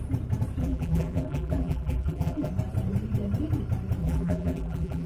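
Daihatsu Hijet engine idling loudly through twin aftermarket F1ZR-style exhausts, a rapid, even exhaust beat.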